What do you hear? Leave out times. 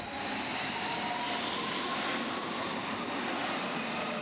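MetroLink electric light-rail train pulling out of a station.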